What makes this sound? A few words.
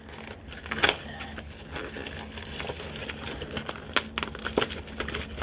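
packaging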